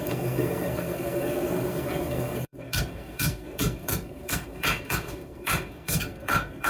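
A steady hum for about three and a half seconds, then it cuts off and a hand hammer strikes a red-hot steel horseshoe on an anvil about eleven times, two to three blows a second, each blow ringing briefly.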